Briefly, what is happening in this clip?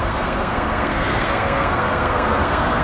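Steady outdoor background rumble, with faint scattered clinks and short high tones.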